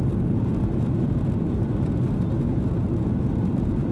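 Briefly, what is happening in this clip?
Steady low roar inside the cabin of a Boeing 737-800 climbing after takeoff: its CFM56 turbofan engines at climb power and the rush of air over the fuselage, heard from a seat beside the wing.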